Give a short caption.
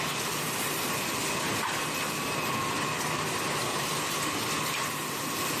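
Automatic multi-roll toilet paper and kitchen towel bundling and packing machine running on its conveyor line: a steady, loud mechanical din with a low hum, dipping briefly several times.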